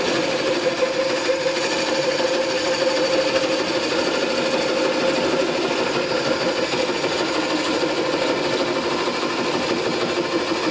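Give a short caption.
Home-made bowl coring machine spinning a large, unbalanced block of wood while a coring knife is levered into it: the electric drive runs under load with a steady, fast rattling chatter from the cut.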